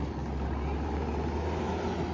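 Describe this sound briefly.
Kubota SVL75-2 compact track loader's diesel engine running as the machine moves.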